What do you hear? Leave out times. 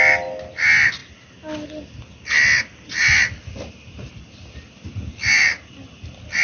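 A bird calling repeatedly.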